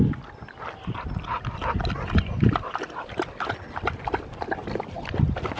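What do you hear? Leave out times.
American bully dogs play-wrestling, with dog grunts and vocal noises mixed with many quick, irregular scuffling sounds and a few low thumps.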